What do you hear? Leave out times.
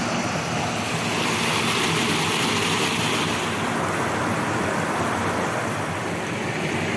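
Shallow stream running over rocks.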